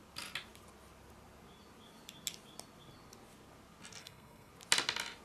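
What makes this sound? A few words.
Lego bricks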